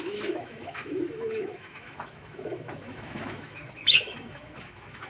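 Domestic pigeons cooing: several low, rounded coos. A single brief, sharp high-pitched sound about four seconds in.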